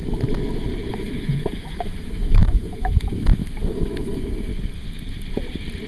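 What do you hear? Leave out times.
Underwater water noise picked up by a camera held below the surface: a muffled low rushing and sloshing that swells and fades irregularly with the swimmer's movements, with a few sharp clicks.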